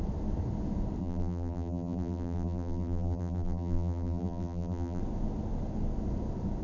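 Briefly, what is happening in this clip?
Car driving along a town street: steady low rumble of tyres on the road and the engine.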